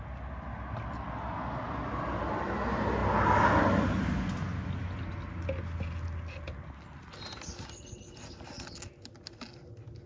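Old brake fluid poured from a plastic catch cup into a plastic waste jug: a splashing pour that swells to its loudest about three and a half seconds in, then tails off. A few light plastic clicks and knocks follow near the end.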